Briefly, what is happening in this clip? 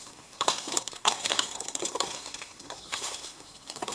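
Hands tossing oiled, spiced slices of sweet potato, potato and onion in a disposable aluminium foil pan: uneven crinkling of the thin foil and soft knocking of the vegetable pieces against it and each other.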